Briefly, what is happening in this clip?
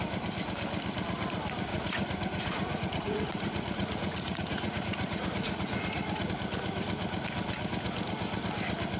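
A small engine drones steadily throughout, over scattered clicks and thuds from a hoe chopping into wet clay soil.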